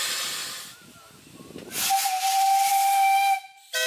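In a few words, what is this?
steam locomotive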